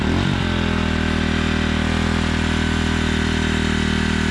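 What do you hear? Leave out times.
1980 Honda XR500R's single-cylinder four-stroke engine being kickstarted: a few kicks.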